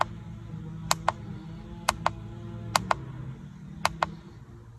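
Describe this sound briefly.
Buttons pressed on a Foxwell BT-715 battery analyzer's keypad.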